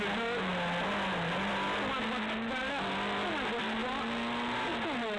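Peugeot 106 S16 rally car's 1.6-litre 16-valve four-cylinder engine driven hard, heard loud from inside the cabin, its pitch climbing and dropping back as it revs through gear changes.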